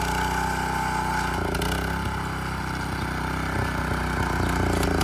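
Small engine of a walk-behind cultivator running steadily under load, pulling a bean-seeding attachment that forms the ridge, lays plastic mulch and sows; it grows slightly louder toward the end.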